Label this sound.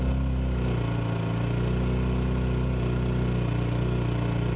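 motorcycle engine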